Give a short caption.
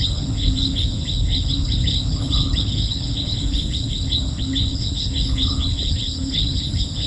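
Night insect chorus of crickets trilling in a steady, fast pulsing drone.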